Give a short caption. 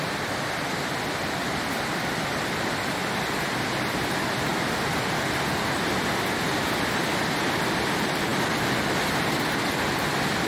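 Steady noise of water flowing and cascading inside a limestone cave, growing gradually louder.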